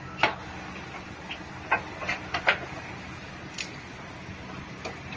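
A handful of sharp metallic clicks and knocks as a steel bumper reinforcement bar and its brackets are handled and test-fitted against the car's front frame rail, over a steady low hum.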